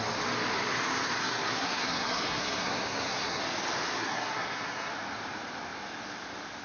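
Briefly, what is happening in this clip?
A Mercedes-Benz articulated city bus drives past close by and pulls away.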